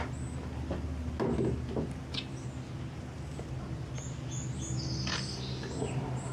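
Wild birds chirping, with short high calls scattered throughout and a run of calls in the second half, over a steady low hum. Several sharp knocks break in; the loudest comes about a second in.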